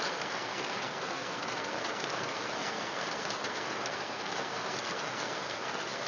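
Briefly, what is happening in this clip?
Steady rain: an even, low hiss of falling rain with a faint patter of drops.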